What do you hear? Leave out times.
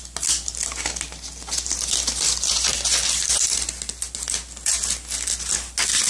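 Sheet of cardstock being peeled off a sticky cutting mat and worked loose with a spatula: irregular crinkling and tearing as the paper pulls away from the adhesive, with many small sharp clicks.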